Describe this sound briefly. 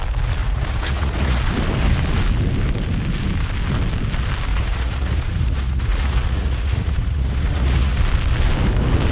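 Strong gusting wind of about 40 to 50 miles an hour blasting the microphone in a deep, continuous rumble, over a steady hiss of wind-driven rain.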